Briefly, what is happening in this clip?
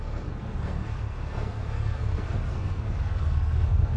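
Motorboat engine running steadily under way, with wind and water noise on the microphone.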